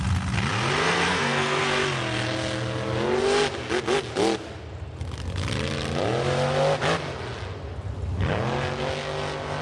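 The 1,500-horsepower Intruder 2.0 mega truck's engine revving hard as it accelerates over dirt hills. The pitch climbs and levels off again in several pushes, with a few short, sharp revs around the middle.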